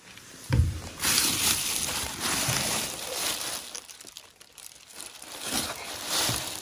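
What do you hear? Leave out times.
Bubble wrap and plastic packaging rustling and crinkling in irregular bursts as plastic car tail lights are handled and unwrapped in a cardboard box, with a few dull thumps.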